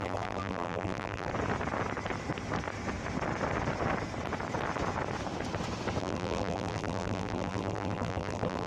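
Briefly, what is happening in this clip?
A vehicle driving on a gravel road.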